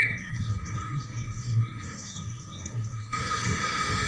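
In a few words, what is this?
songbird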